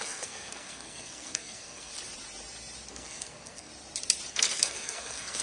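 Dry branches and leaf litter rustling and crackling as a person pushes through brush, with a louder burst of crackles about four seconds in.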